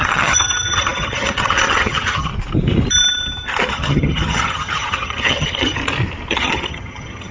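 Two short metallic dings of a small bell, about two and a half seconds apart, over faint outdoor background noise.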